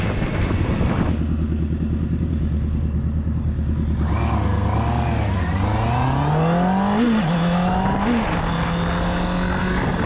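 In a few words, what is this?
motorcycle engine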